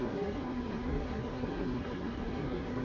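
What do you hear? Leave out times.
A steady machine hum with several held tones, unchanging throughout.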